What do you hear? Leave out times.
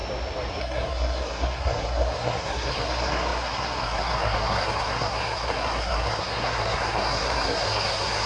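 Transall C-160's two Rolls-Royce Tyne turboprop engines running as the aircraft rolls along the runway after landing: a steady high whine that drifts slightly lower over the propeller drone, growing louder as the aircraft comes closer.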